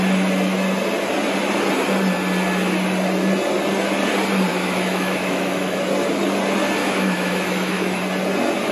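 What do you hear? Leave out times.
Royal commercial upright vacuum with a cloth bag running over carpet: a steady whir of motor and brush roll.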